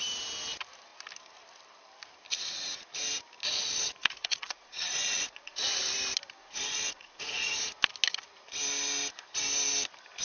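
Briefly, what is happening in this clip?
Power drill boring a screw hole through a foil mast and its adapter mount. The motor runs in many short trigger bursts, stopping and starting, and its whine rises in pitch as it spins up.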